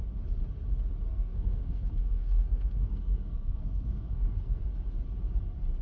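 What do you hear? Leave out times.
Car engine and tyre rumble heard from inside the cabin, a steady low rumble as the car rolls slowly over a paver-stone street.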